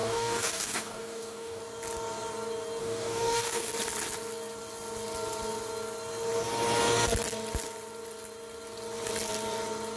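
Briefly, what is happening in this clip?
Bissell PowerForce Compact upright vacuum cleaner running on carpet: a steady motor whine that swells and fades as it is pushed back and forth, with sharp crunches and clatters as it sucks up buttons and bits of debris.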